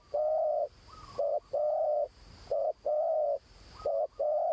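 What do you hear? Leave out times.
Spotted dove cooing.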